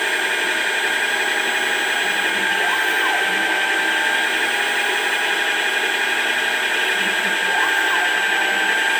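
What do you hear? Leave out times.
DIY CNC lathe running an OD-turning G-code program under Mach3: its motors make a steady mechanical whine with several high tones, unchanged throughout.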